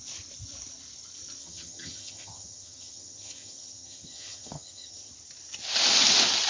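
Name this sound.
palm fronds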